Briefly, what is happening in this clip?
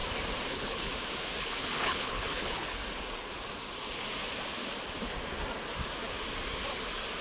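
Sea surf breaking and washing onto a beach, swelling and fading as each wave comes in, with wind buffeting the microphone.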